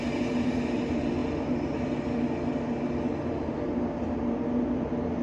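JR Kyushu 415 series electric local train pulling out of the platform, its motors and wheels giving a steady hum and rumble.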